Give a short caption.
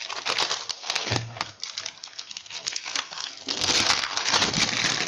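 Clear plastic packaging crinkling and crackling loudly as it is handled and pulled at.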